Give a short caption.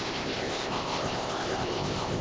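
Loud, steady rushing roar of tornado wind, unbroken throughout.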